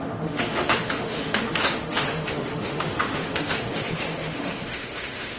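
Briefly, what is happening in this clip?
Plastic scraper rubbing and scraping over a print-surface plate to press it down onto a 3M adhesive sheet, in many short irregular strokes with scuffs and light clicks.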